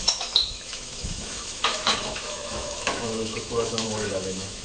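Basa fish pieces sizzling steadily as they fry in a pan. A spatula scrapes and taps against the pan a couple of times about two seconds in as the salted fish is stirred gently to keep it from sticking.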